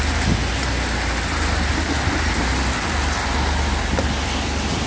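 Heavy rain pouring in a windstorm: a dense, steady hiss of rain with a constant low rumble underneath.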